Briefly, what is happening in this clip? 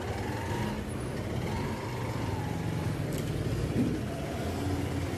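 A motor vehicle's engine running steadily, with road and traffic noise.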